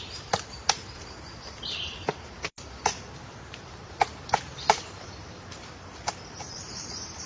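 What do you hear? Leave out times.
A woodpecker chiselling into a tree trunk with its bill.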